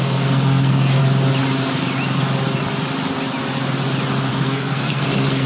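A steady low mechanical hum with a few faint bird chirps over it.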